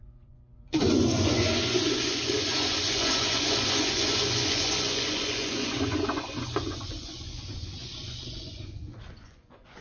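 Vintage Crane Santon toilet with a chrome flushometer valve flushing. A sudden rush of water starts about half a second in, runs strongly for several seconds, then tapers off and stops near the end.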